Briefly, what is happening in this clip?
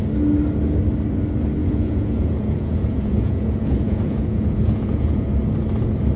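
MAZ 205 articulated city bus under way, heard from inside the cabin: steady engine drone and road rumble with a constant hum.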